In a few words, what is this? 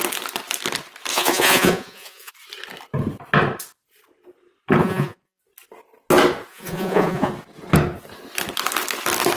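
candy wrapper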